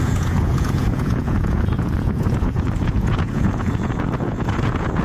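Hoofbeats of horses pulling two-wheeled racing carts at speed on an asphalt road, under heavy wind rumble on the microphone and the running of motorbikes alongside.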